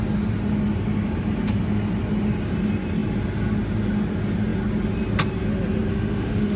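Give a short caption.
New Holland combine harvester running steadily with its unloading auger on, emptying soybeans into a grain wagon, heard from inside the cab as a steady drone. A few brief clicks stand out over it.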